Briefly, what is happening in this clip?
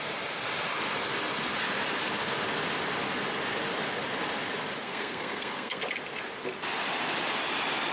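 Ocean surf.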